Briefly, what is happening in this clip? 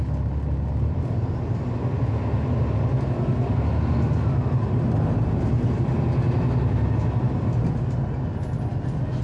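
Cummins ISL9 diesel engine of a NABI 40-SFW transit bus, heard from on board, idling steadily.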